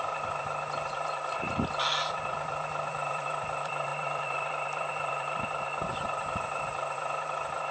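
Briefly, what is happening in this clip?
Radio-controlled model excavator working, its motor whining steadily.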